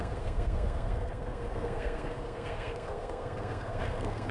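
Motorcycle running at a steady pace, with a low rumble and wind rushing over the microphone and a faint steady hum underneath.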